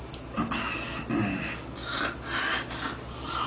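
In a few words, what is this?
slurping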